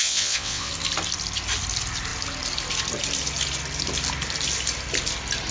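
Water from a garden hose running and splashing onto a toy ride-on motorcycle, a child's bicycle and wet paving, with scattered drips and splatters. A low steady hum sits underneath from about half a second in.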